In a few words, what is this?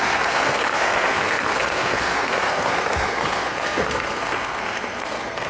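applause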